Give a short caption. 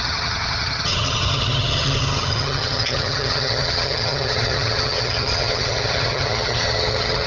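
An engine idling steadily, with a few sharp clicks over it.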